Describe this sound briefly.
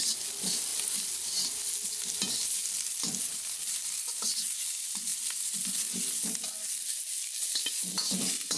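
Vegetable scraps sizzling in an oiled Yamada carbon steel wok.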